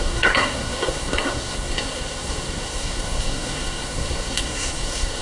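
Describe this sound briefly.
Light metallic clicks and taps of small parts and tools being handled on a motorcycle fork leg during a fork seal rebuild.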